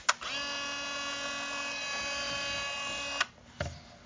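The Olympus Trip AF 51's built-in electric motor running. A couple of sharp clicks are followed by a steady whine for about three seconds that stops suddenly, and then a few small clicks.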